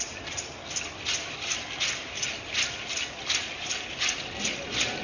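Dance rattles shaken in a steady beat, about three to four sharp strokes a second.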